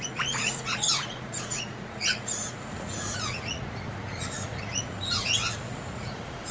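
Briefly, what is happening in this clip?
Noisy miners calling: many short, sharp chirps.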